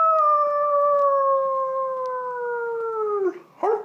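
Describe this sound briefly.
A toddler howling in imitation of an animal.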